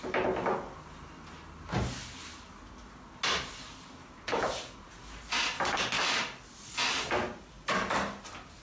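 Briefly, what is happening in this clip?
Long thin wooden rolling pin (oklava) rolling and sliding over yufka dough on a glass tabletop, as the dough sheet is wrapped around the pin and rolled out under the palms. It comes as a dozen or more short, irregular rolling strokes.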